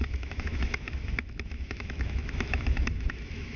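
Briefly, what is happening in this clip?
Wind rumbling on the microphone over the hiss and crackle of snow under a rider going down through fresh powder, getting louder as speed builds.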